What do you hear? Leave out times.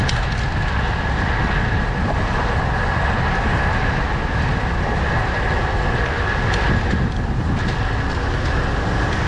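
Wind rushing over the microphone of a moving bicycle in city traffic, a steady low rumble.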